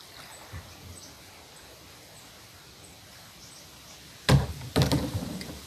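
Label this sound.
boat paddle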